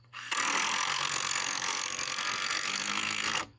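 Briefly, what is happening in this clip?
Cordless power driver sinking a screw into the wooden brace of an arbor leg.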